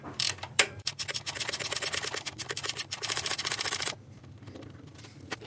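A 19 mm ratcheting wrench working loose an engine coolant temperature sensor: a few separate clicks, then a fast, even run of ratchet clicks, about ten a second, that stops abruptly about four seconds in.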